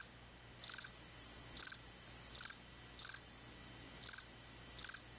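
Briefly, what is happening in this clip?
A cricket chirping.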